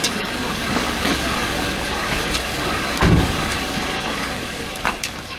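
Steady rushing background noise with several light knocks, and one loud, heavy thump about halfway through.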